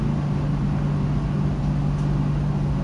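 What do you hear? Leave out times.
Steady low background hum with a faint hiss, unchanging throughout.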